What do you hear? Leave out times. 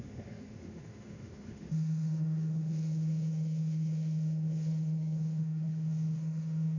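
Speedboat engine running at a steady drone under a rush of wind and water.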